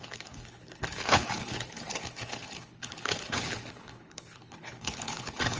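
Crinkling and rustling of cross-stitch projects being handled and shuffled, with a sharper crackle about one and a half seconds in.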